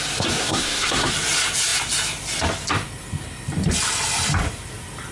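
A plastic cutting board taps and scrapes against an aluminium pot as food is pushed off it into the broth, followed by two bursts of hissing, sloshing liquid from the simmering pot and a couple of dull knocks as the pot is moved on the gas hob.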